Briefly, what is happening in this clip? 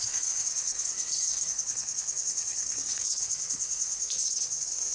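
Insects trilling steadily at a high pitch.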